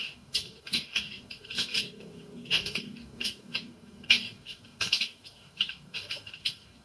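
A screw being turned by hand into a metal table frame's corner joint: short squeaky clicks, several a second at an uneven pace.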